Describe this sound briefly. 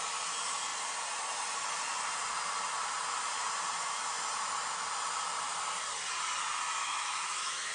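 Handheld hair dryer blowing steadily, its hot air aimed at a stretch-ceiling film to heat out wrinkles near the wall edge.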